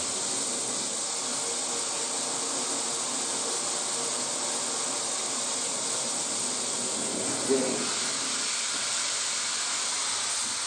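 Mirable shower head running at full flow, its straight spray hitting a plastic stool in a bathtub: a steady hiss of water. About seven and a half seconds in, the hiss shifts slightly as the head is switched to its fine mist (ultra-fine-bubble) spray.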